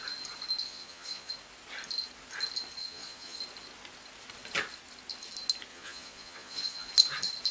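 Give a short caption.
Two young puppies play-wrestling, with short high-pitched yips and whimpers and scuffling through the play.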